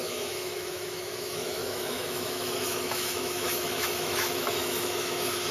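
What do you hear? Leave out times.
Vacuum cleaner running steadily with a constant motor hum, sucking dust from inside an open boombox chassis while a bristle brush scrubs over the circuit boards and cassette mechanism.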